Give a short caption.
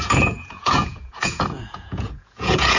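Metal tent-frame poles being picked up and handled on a wooden deck: a series of knocks and clanks, several with a short metallic ring.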